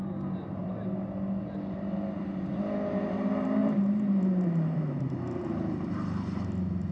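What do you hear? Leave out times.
BMW 2002 rally car's four-cylinder engine revving hard, its pitch climbing and dropping again and again with gear changes and lifts for the corners.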